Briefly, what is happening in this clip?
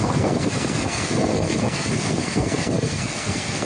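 Gusting storm wind of Cyclone Bulbul buffeting the microphone over rough surf breaking against the sea wall, rising and easing in repeated gusts.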